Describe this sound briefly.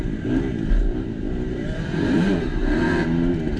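Onboard sound of a Kawasaki 250 KX-F motocross bike's four-stroke single racing, the engine pitch climbing and dropping over and over as the rider accelerates, shifts and backs off for corners, with other motocross bikes running close by.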